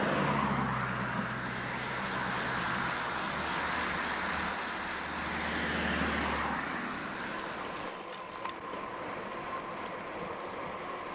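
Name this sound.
motor vehicle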